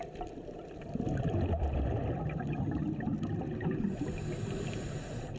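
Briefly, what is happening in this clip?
A scuba diver breathing through a regulator, heard underwater.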